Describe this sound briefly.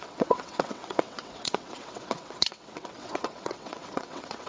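Wooden baton knocking on the spine of a Mora knife to split knotty kindling on a stump, with the wood cracking apart. The sound is irregular sharp knocks in short runs.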